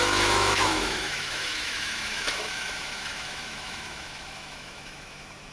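Western Electric 1.1 kW single-phase capacitor-run motor with a pulley on its shaft, humming as it runs, switched off with a click about a second in. It then coasts down, its whir fading away steadily.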